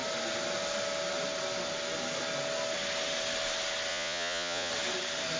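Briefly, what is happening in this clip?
Spray-tan machine's turbine blower running steadily as the hose-fed spray gun mists tanning solution, an even rushing air noise with a steady whine.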